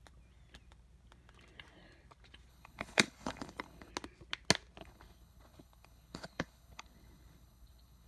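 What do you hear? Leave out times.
Scattered crinkles and clicks of a flexible snack pouch being handled in the hand.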